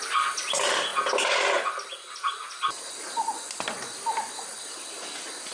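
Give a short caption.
Crickets and other insects chirping steadily in the background.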